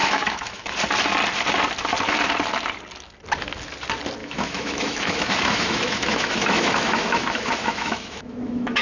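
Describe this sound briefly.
Ice cubes poured from plastic bags into a large glass tank of orange juice, clattering and clinking against each other and the glass and splashing into the juice.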